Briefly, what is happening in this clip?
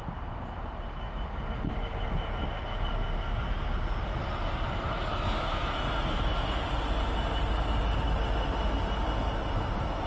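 GB Railfreight Class 66 diesel locomotive, an EMD two-stroke V12, hauling an intermodal container train past.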